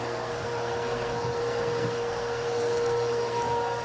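Room tone: a steady hum with a constant pitch over a faint even hiss, unchanging throughout.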